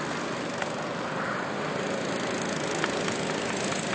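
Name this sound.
go-kart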